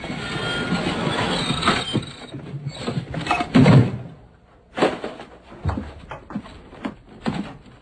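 Folding wooden attic ladder and hatch being pushed up, with a long creaking, sliding noise, then a heavy bang as the hatch shuts just before three and a half seconds in. After that comes a string of separate knocks and bumps.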